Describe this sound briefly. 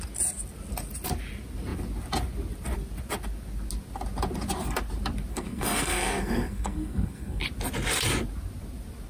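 Small hobby tools and plastic model parts being handled on a workbench: scattered light clicks and taps.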